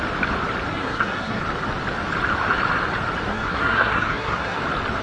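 Steady wind and sea-water noise at the surface, even throughout, with no distinct events.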